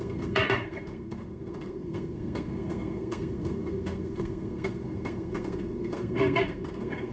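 Melted candle wax pouring from a metal pouring pitcher into a glass candle jar, over a steady low hum and light, irregular ticking. Two brief louder knocks, about half a second in and again near the end, are likely the pitcher touching the jar.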